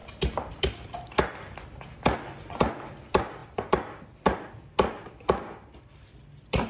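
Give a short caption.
Meat cleaver chopping meat on a thick round wooden chopping block.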